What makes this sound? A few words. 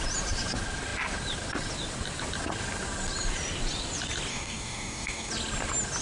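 outdoor ambience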